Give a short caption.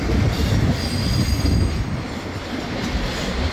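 Union Pacific freight train's double-stacked container well cars rolling past, steel wheels clattering on the rails, with brief high wheel squeals now and then.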